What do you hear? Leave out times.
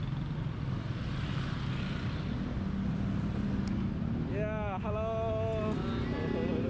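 Motorcycle traffic on a busy street: a steady rumble of engines and road noise.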